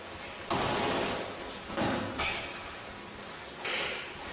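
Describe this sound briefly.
Bodies slamming onto a padded training mat as partners are thrown in throwing practice.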